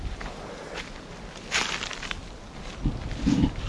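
Footsteps on a gravel track, with a short rushing hiss about halfway through and a few low thuds near the end.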